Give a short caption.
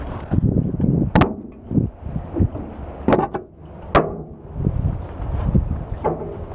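Camera handling noise with four sharp knocks as the camera is moved about and set down on a table.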